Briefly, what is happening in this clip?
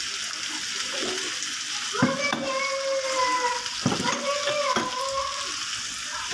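Potato slices sizzling steadily as they fry in oil in a frying pan, with a few knocks of a utensil against the pan.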